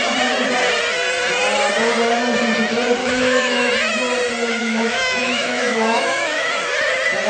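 Several 1/10-scale nitro (glow-fuel) RC touring cars racing. Their small two-stroke engines whine over one another, rising and falling in pitch as the cars brake and accelerate through the corners. A steady low hum runs underneath.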